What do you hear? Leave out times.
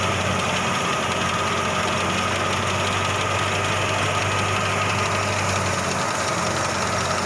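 Tractor-driven wheat threshing machine running steadily at working speed, a loud continuous engine and machine hum, while grain pours from its outlet chute.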